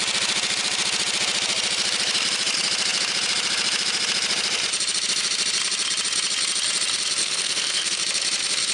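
Pneumatic impact wrench hammering continuously in reverse, a loud fast rattle, with a slight change in tone about halfway through. It is working at a seized threaded fitting in the hub of a steel tank road wheel, which a cracked washer had left stuck.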